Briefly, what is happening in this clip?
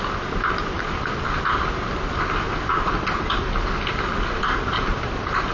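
Underwater crackling.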